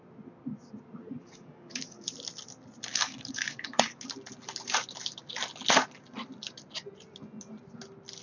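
Trading card pack wrapper crinkling and tearing as it is opened by hand: a dense run of irregular crackles that starts about one and a half seconds in and thins out near the end.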